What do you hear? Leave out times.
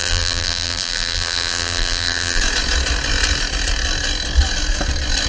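Fire crackling, a dense run of irregular sharp snaps and pops from burning attic and roof wood, over a steady hiss and a low rumble.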